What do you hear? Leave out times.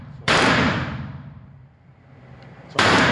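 Glock G25 .380 ACP pistol firing three shots, each with a long echoing tail in an indoor range.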